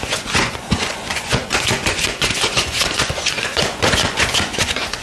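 A deck of tarot cards being shuffled by hand: a rapid, irregular run of crisp card flicks.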